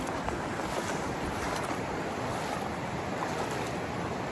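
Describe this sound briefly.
Steady rush of the North Fork of the Virgin River flowing over rocks and shallow riffles.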